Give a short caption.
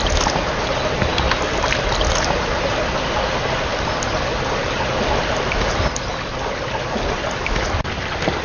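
Creek water splashing and trickling as a bottle is held under the surface and filled.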